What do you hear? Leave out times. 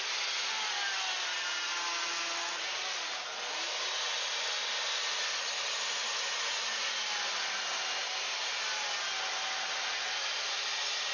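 Corded electric Stihl chainsaw running steadily while its chain cuts into a wooden log.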